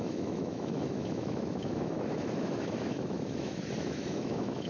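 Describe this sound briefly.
Wind buffeting a phone's microphone while skiing downhill, a steady low rumble.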